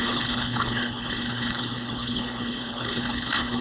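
Steady low electrical hum with a few faint clicks as the metal body and end cap of a brushless RC motor are handled and pressed together by hand.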